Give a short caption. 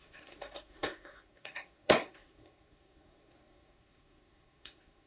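Light clicks and crackles of the toy's box packaging as a small flocked rabbit figure is worked loose from its cardboard display insert.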